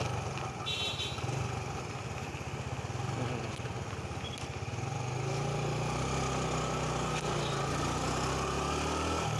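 Motorcycle engine running as the bike turns around and pulls away. Its note rises and grows steadily louder from about halfway through as it speeds up.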